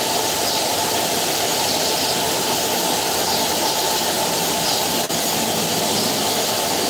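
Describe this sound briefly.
Steady background noise, strongest in the low range.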